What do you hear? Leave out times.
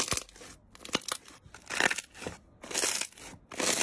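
Soft slime being squeezed and pressed by hand, giving a rapid series of short crackles and pops as trapped air escapes.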